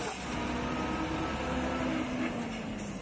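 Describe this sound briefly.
Volvo FM12 heavy-haul tractor's straight-six diesel engine labouring under a 98-ton transformer load, its pitch climbing in a few steps as the rig pulls away.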